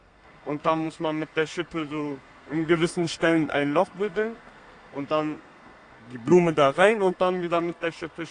Schwedenstrasse, Wedding Berlin
Man describing how to plant a flower garden around a street tree.
Berlin, Germany